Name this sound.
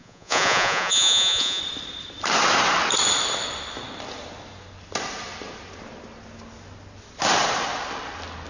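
badminton rally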